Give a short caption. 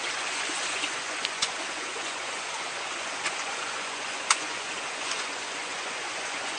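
Shallow creek water running steadily over rocks and logs, with a few sharp clicks scattered through.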